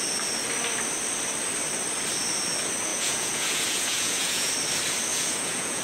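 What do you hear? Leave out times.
Steady high-pitched insect chorus, trilling without a break, with a few faint ticks.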